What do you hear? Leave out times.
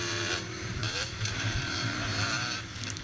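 Racing quad's engine heard from on board, revving up and down repeatedly as it is ridden hard around a motocross track, with short knocks scattered through.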